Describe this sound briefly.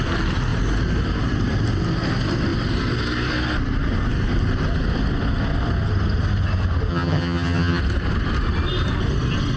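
Road traffic on a dirt road: car, lorry and auto-rickshaw engines running past close by, over a steady low rumble.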